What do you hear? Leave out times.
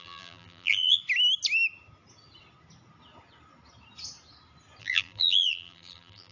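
Male Oriental magpie-robin (kacer) singing.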